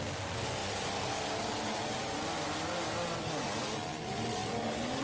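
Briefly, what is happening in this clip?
Several demolition-derby compact cars' engines revving hard at once, their pitches rising and falling over one another.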